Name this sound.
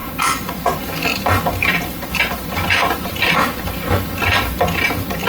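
screwdriver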